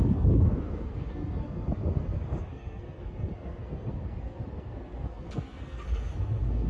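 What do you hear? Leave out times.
City street traffic.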